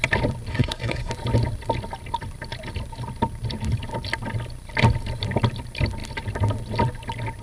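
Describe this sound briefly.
Water splashing and slapping against a plastic kayak hull as it is paddled through light chop, with the paddle blades dipping in, in irregular close-spaced splashes over a low rumble.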